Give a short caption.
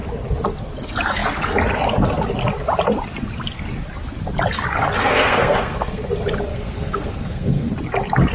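Canoe paddles stroking through the water.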